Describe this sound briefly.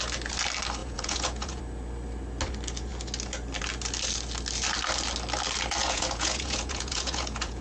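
Foil trading-card packs being torn open and crinkled, with quick light clicking and flicking of cards being thumbed through, coming in irregular bursts with short pauses.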